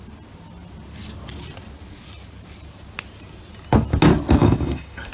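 Dunlop 200G tennis racket frame being handled and shifted on a cutting mat, giving a short cluster of knocks and rubbing about three and a half seconds in. Before it there is faint rustling of a vinyl wrap strip and a single click.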